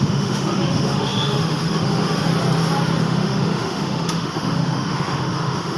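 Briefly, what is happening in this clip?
Steady outdoor background noise with a low hum.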